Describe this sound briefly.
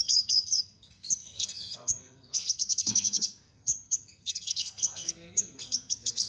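Javan bush lark (branjangan, parva race) singing: bursts of rapid, high chirped and trilled notes in varied phrases with short gaps between them.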